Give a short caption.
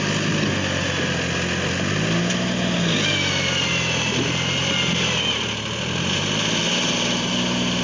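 Massey Ferguson 241 DI tractor's three-cylinder diesel engine labouring under load as it pulls a soil-laden trailer through soft, rutted ground.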